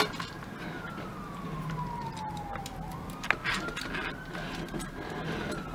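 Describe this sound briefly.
Emergency vehicle siren wailing.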